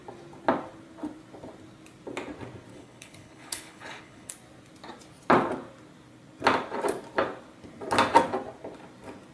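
Light handling of a small plastic battery box and a small screwdriver as an M3 bolt and nut are tightened: scattered soft clicks, taps and rustles, with a faint steady hum underneath.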